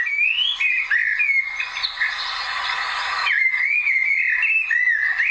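Common blackbird singing: a run of fluty, whistled warbling phrases, with a harsher, scratchy passage about one and a half seconds in that lasts over a second.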